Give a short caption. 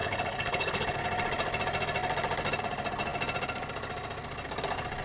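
Scroll saw running steadily, its blade cutting a curved line through a piece of cedar.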